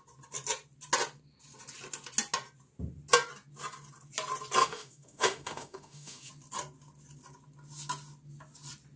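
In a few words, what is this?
metal parts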